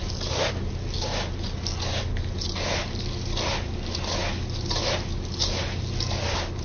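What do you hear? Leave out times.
Hands kneading and squeezing wet coarse salt mixed with flour and egg whites in a stainless steel bowl.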